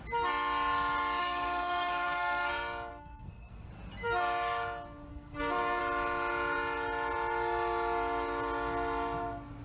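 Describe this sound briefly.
Ferromex diesel locomotive's air horn sounding about seven blasts, some long and some short, as the locomotive passes. A steady low rumble of the train on the rails runs underneath.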